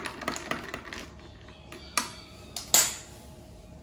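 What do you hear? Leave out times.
Metal spoon stirring ice cubes in a glass: quick, irregular clinks and rattles.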